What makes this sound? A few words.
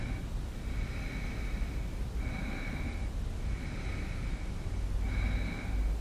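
breathing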